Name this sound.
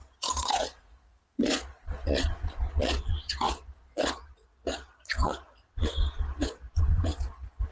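cucumber chewing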